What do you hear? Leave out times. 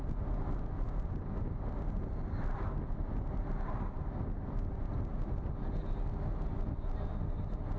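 Steady engine and tyre drone heard from inside a moving vehicle's cab, low and even.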